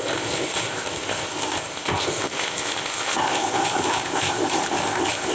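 Thick tomato sauce simmering and popping in a pan while a wooden spatula stirs it, with two sharper knocks about two and three and a half seconds in.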